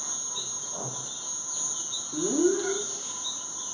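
Steady high chirring of insects, with a softer short chirp repeating about every two-thirds of a second. A brief rising hum of a person's voice comes about two and a half seconds in.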